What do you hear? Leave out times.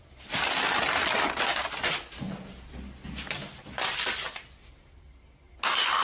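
Papers and small objects knocked off a coffee table: several loud crashing, clattering and rustling bursts.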